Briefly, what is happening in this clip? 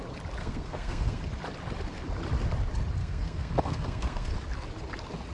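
Wind buffeting the microphone on a small fishing boat on choppy open water, with scattered light ticks.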